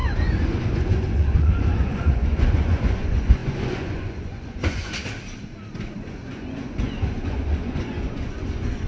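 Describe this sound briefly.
A steel roller coaster train running on its track, heard from on board, with a steady deep rumble.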